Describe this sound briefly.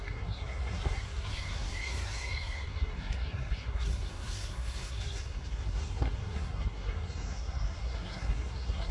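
Small birds chirping now and then, with a short trill early on, over a steady low rumble.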